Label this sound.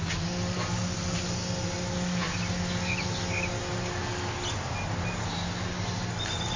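engine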